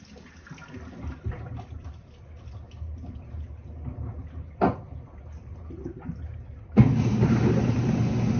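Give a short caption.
Panasonic top-loading washing machine mid-wash: water streams into the tub from above while the load turns, with a steady motor hum underneath.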